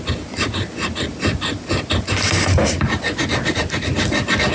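Colouring pencil scratching faintly on paper in quick repeated strokes, colouring in.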